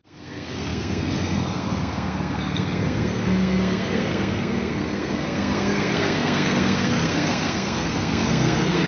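Small motor scooter engine running as the scooter rolls slowly along the street, heard from the rider's seat with traffic noise around it. It starts suddenly just after the start and cuts off suddenly near the end.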